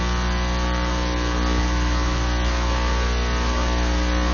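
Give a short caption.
Steady electrical mains hum with a stack of even overtones, at a low, unchanging level.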